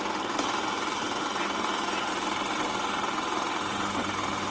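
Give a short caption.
Film projector running, its film transport making a steady, fast mechanical rattle.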